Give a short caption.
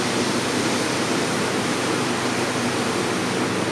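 Steady, even rushing noise with a faint low hum under it, with no distinct events standing out.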